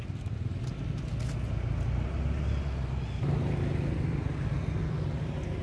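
A steady low engine rumble from a motor vehicle running nearby. It changes abruptly about three and a half seconds in, with a few light clicks before that.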